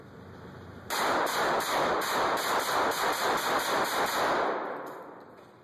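Rapid handgun fire: a string of more than a dozen shots, about four a second, starting about a second in and stopping about four and a half seconds in, echoing off the walls of an indoor range.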